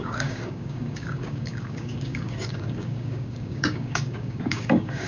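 A person chewing with their mouth close to the microphone, with soft wet mouth noises, including a bitten round dalle khursani chili. A few sharp clicks come in the second half, and a brief hiss comes near the end.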